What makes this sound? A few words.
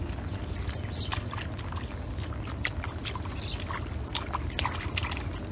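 mud squelching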